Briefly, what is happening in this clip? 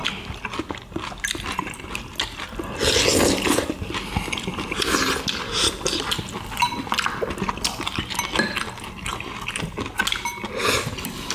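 Several people eating at a table: chewing and slurping soup, with many small clicks of chopsticks and spoons against dishes and bowls.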